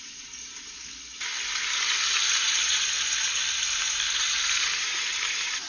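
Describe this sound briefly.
Steady hiss of a pot of potatoes in water heating on the stove, with scattered small clicks and knocks.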